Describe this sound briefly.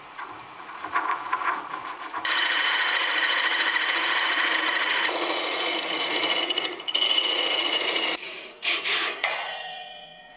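Maple spindle being turned on a wood lathe: the hand tool cutting into the spinning wood gives a loud, steady hiss in two long passes with a short pause between.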